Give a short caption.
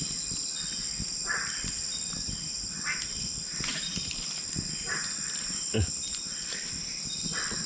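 Steady, high-pitched chorus of night insects such as crickets, with scattered close-by clicks and rustles from hands handling a knife and food.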